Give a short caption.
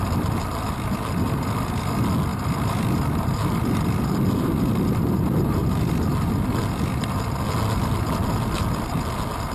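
Wind and road rumble picked up by a handlebar-mounted action camera on a moving bicycle.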